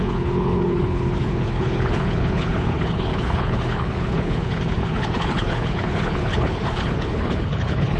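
Side-by-side off-road vehicle's engine running at a steady pace while driving along a rough dirt track, with frequent small rattles over the engine sound.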